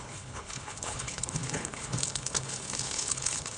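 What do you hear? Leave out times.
Wood fire crackling in the open stoking door of an anagama kiln, with a few sharper knocks as split wood is tossed onto the fire.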